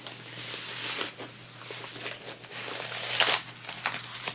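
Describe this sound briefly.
Clear plastic packaging crinkling and rustling as a rolled diamond-painting canvas is slid out of its plastic sleeve and unrolled with its plastic cover.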